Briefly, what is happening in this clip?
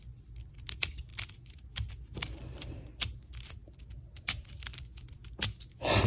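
Tiny GAN speed cube turned in the fingers.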